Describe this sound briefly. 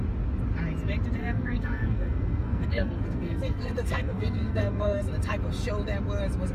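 Steady road and engine noise of a moving car heard inside the cabin, a constant low rumble under women talking.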